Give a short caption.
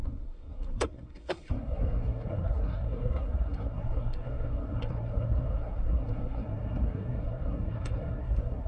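Volvo FH truck engine running with a steady low rumble.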